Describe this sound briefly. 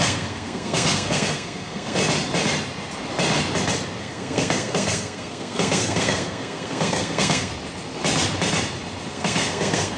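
Long container freight train passing at speed, its wheels clacking over the rail joints in a steady rhythm.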